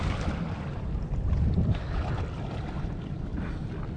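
Sea-Doo jet ski idling with a low, steady rumble, under wind buffeting the microphone and light splashing of water.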